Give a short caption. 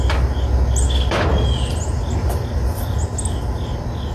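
Outdoor ambience of many short, repeated chirps from birds and insects, over a steady low rumble, with a few sharp clicks now and then.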